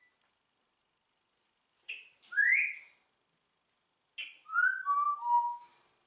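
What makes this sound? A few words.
parrot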